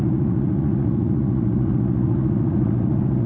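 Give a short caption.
2016 Ford Mustang Shelby GT350's straight-piped 5.2-litre flat-plane-crank V8, long-tube headers and exhaust valves open, droning loudly at steady revs.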